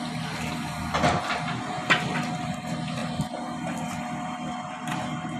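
A motor running steadily with a low hum and a thin steady whine, broken by a few short knocks or clatters.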